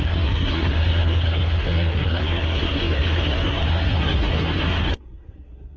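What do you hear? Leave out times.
Freight train passing.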